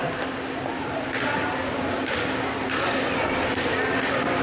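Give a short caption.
Basketball bounced several times on a hardwood gym floor by a player at the free-throw line, over a low murmur of crowd voices in the gym.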